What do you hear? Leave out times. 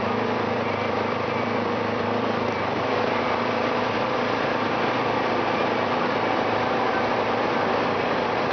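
Arctic Cat 700 TRV ATV's single-cylinder four-stroke engine running steadily while the quad is ridden along a trail.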